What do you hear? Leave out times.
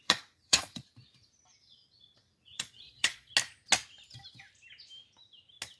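Hatchet splitting kindling on a wooden chopping block: about twenty sharp strikes, in quick runs of three or four with short pauses between. Birds chirp behind.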